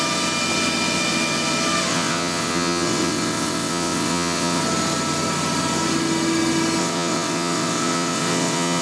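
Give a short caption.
Engine-room machinery hum with several steady whining tones.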